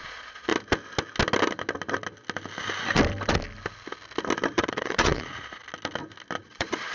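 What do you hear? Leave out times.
Aerial fireworks bursting.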